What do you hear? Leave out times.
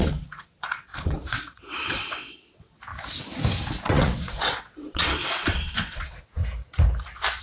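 Small clicks, scrapes and rustles of a screwdriver and gloved hands working at an airsoft rifle's lower receiver to remove the magazine release screw. A few dull thumps from people walking around upstairs.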